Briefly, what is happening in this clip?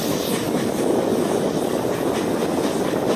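Small narrow-gauge steam locomotive hauling carriages past.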